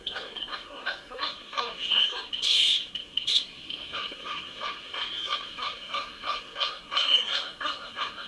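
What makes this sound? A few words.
goose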